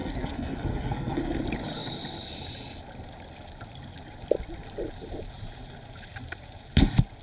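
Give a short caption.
Scuba diver breathing through a regulator underwater.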